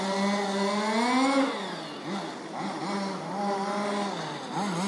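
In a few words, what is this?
RC car engine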